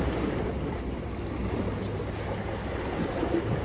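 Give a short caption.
Ocean waves washing against jetty rocks, with wind buffeting the microphone.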